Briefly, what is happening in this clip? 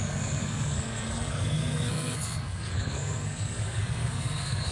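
Turbo diesel mega truck under load, its engine rumbling low beneath a loud turbocharger whistle.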